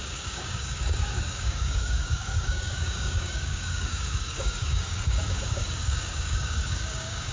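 Garden hose spray nozzle hissing steadily as water is sprayed onto a straw compost pile to keep it wet, with a low rumble underneath.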